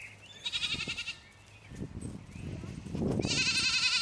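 A goat bleating twice: a short, high, quavering call about half a second in, then a louder, longer one near the end.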